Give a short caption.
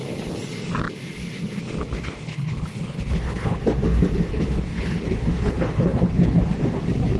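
Indian Railways passenger train running at speed, heard from inside a coach: a steady rumble with wheels clattering over the rail joints.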